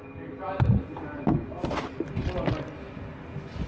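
A sharp knock about one and a half seconds in, among softer bumps and rustling from someone moving about and handling things in a cramped space, with a brief voice just before it.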